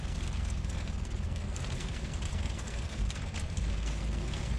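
Inside the cab of a DAF truck driving on a wet, snow-covered motorway: steady engine drone and tyre noise, with wet snow and rain hitting the windscreen.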